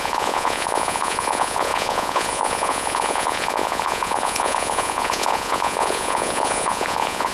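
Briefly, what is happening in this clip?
Horse hooves clip-clopping steadily and continuously.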